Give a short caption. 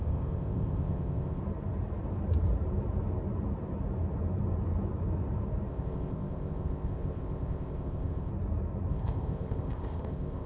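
Steady low rumble of a car's engine and road noise heard inside the cabin while driving.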